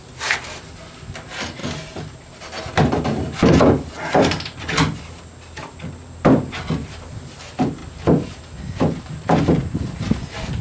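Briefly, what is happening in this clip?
Plywood stringer and bulkhead boards being knocked and shifted into place in a boat hull during a test fit.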